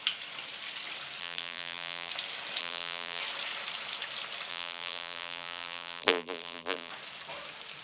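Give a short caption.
Turon (banana rolls in lumpia wrappers) deep-frying in hot oil in a wok: a steady, dense sizzle and crackle that slowly dies down.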